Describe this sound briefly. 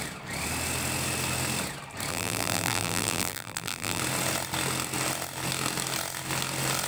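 Electric mini food chopper with a stainless-steel bowl, pulsed on and off as it chops fresh parsley.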